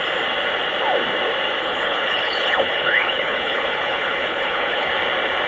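Sproutie MK II regenerative shortwave receiver tuning across the 40-metre band: steady band hiss, crossed by a few thin whistles that slide down and up in pitch as the dial sweeps past signals.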